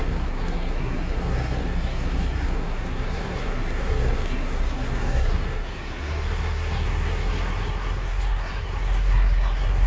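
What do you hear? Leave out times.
Semi tractor's diesel engine running under load as the tractor-trailer is manoeuvred, heard from inside the cab.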